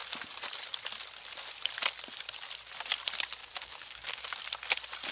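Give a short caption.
Termites: a dense, irregular crackle of fine clicks and ticks that runs on steadily, with a few louder ticks standing out.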